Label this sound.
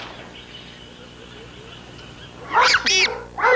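bonobo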